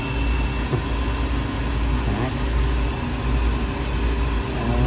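Steady mechanical hum of a Norlake freezer's condensing unit running, compressor and condenser fan, with faint constant tones over a low drone.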